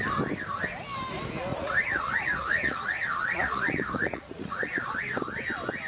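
Car alarm siren wailing up and down about two and a half times a second, in runs with short breaks between them.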